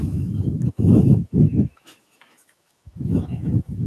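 Deep breaths blowing across a close microphone as low, rough rushes of air: a long one at the start, two short ones a second in, and another long one near the end.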